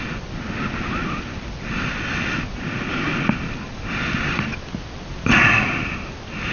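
A man breathing in and out through his nose right at the microphone, about once a second, with the camera held in his mouth. Two sharp clicks come about three and four seconds in, and a louder, sharper breath about five seconds in.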